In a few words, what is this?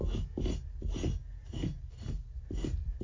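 brush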